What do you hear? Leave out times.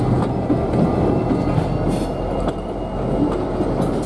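BNSF diesel-electric locomotives rolling past close by, their wheels clicking over the rail joints and their engines running.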